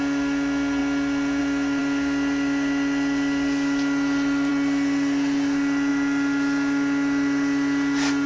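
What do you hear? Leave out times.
A steady electrical hum on one low pitch with fainter higher tones above it, unchanging throughout.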